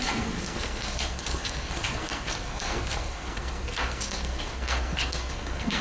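Irregular small clicks and taps of pens writing on paper ballots on a tabletop, with some paper handling, over a low steady hum.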